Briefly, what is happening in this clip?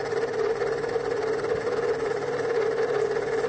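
CNC milling machine milling lead: a steady whine from the spindle and cutter.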